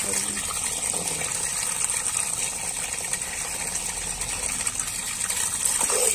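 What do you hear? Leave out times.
Homemade submersible water pump, a 555 DC motor in a PVC end cap, running under water and sending out a steady gush that splashes down. A steady high whine runs underneath throughout.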